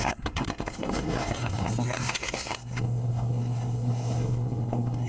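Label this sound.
power cord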